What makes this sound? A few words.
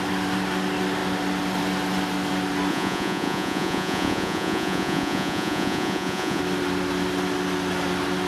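excavator engine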